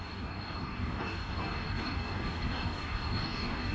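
A freight train passing close by: General Motors diesel locomotives hauling empty freight wagons, with a low steady rumble and a few wheel clicks over rail joints. A faint, thin, high whine holds steady throughout.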